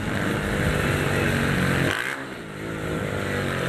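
Honda CG 150 Titan's single-cylinder four-stroke engine running through a straight-through exhaust pipe, pulling hard under acceleration. The engine note dips sharply a little over one and a half seconds in, then climbs again.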